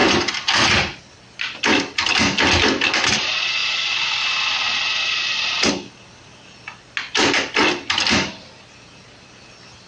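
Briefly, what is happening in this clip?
Sony TC-WR545 dual cassette deck's buttons and tape transport mechanisms clicking and clunking as high-speed dubbing from deck A to deck B is set going.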